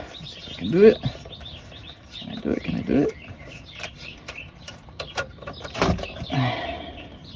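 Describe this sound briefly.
A few short wordless vocal sounds of effort, with a few light metallic clicks, as the oil drain plug is worked out of the oil pan by hand.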